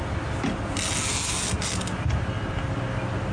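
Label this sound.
boat motor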